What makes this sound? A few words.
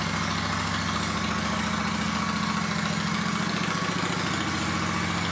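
motorcycle engine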